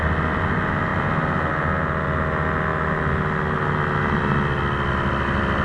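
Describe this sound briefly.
Paramotor engine running steadily.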